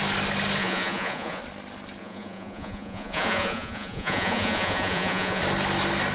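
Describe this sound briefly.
Electric shredder's motor running steadily while its blades chop gliricidia leaves and stems fed into the chute. The chopping swells and eases as branches are pushed in.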